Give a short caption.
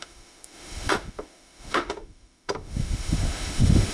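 Heavy hand-forged big knife chopping into a piece of firewood: about fourteen sharp, irregularly spaced strikes of the blade biting into the wood.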